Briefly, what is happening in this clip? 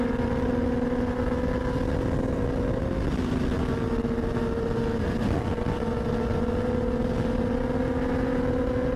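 Sportbike engine pulling hard in sixth gear at high speed, its note climbing slowly and steadily as the bike accelerates, with wind noise rumbling on the microphone.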